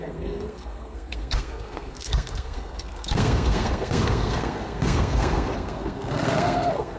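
Aerial firework shells bursting: a few sharp bangs in the first couple of seconds, then three heavy booms a little under a second apart starting about three seconds in, followed by a long noisy rush of crackle that dies away about seven seconds in.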